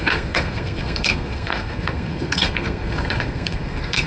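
Paper pattern piece rustling and crinkling as hands lift, shift and smooth it over cotton fabric: a string of short, irregular crackles.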